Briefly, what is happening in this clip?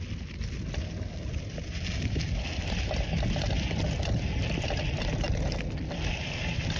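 Bicycle riding over a dry, leaf-covered dirt trail: tyres crunching and rattling over leaves and bumps under steady wind noise on the microphone.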